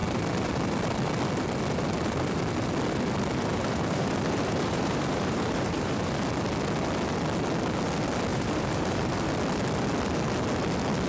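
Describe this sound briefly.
A steady engine running without let-up.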